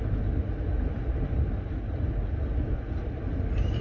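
Steady low rumble heard inside a car's cabin.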